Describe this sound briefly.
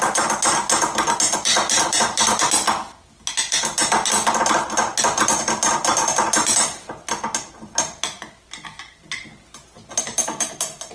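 Long-handled metal spoon stirring herbs in liquid in a glass jar: rapid clinking and scraping of metal against glass, with a ringing note.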